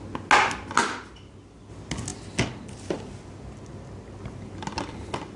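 Plastic Blu-ray cases being handled on a table: two sharp clacks a little under half a second in, then a scattering of lighter clicks and taps as one case is put aside and another picked up.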